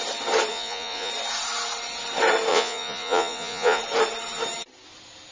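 Electric hand blender running steadily as it purées boiled tomato, carrot and beetroot in a steel pot, with a few sharp knocks as it is worked through the pot. The motor cuts off suddenly about four and a half seconds in.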